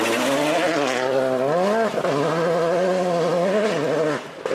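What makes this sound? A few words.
rally car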